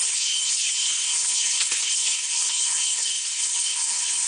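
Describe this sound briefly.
Floor-sanding machine running steadily with a high whine over a hiss.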